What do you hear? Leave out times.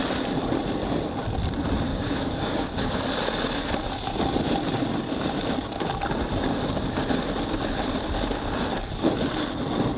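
Loud, steady rush of wind buffeting the microphone of a camera carried down a snow slope on a snowboard run, with faint irregular scrapes and knocks throughout.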